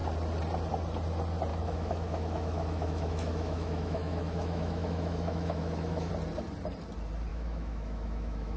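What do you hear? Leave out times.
Komatsu D41P crawler bulldozer's diesel engine running steadily as the machine works.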